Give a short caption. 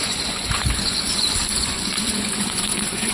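Outdoor daytime ambience: a steady high insect buzz throughout, with scattered light ticks and a few faint high chirps.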